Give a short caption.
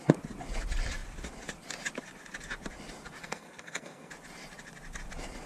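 Knife blade scraping and cutting through the adhesive sealant along the seam of a Tesla DC/DC converter's thin aluminium lid, with irregular clicks and taps of metal on metal and handling rumble.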